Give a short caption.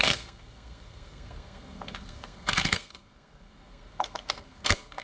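Hand ratchet clicking in short, irregular runs, with a few louder sharp clicks, as the bolts of a plastic timing cover are snugged down.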